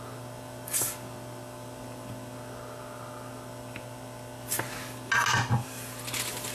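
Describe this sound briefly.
Steady mains hum with scattered light clicks and scrapes of small hand tools on a circuit board.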